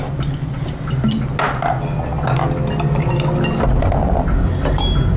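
Glass decanters and tumblers clinking and knocking as they are handled on a table: a scatter of sharp chinks, some ringing briefly.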